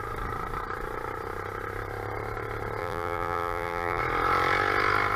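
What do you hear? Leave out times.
Motorized bicycle's small engine running under way, its pitch rising and falling with the throttle.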